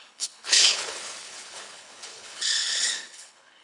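Caged pet birds: a sudden noisy rustle about a second in that fades away, then a short, shrill call a little before the end.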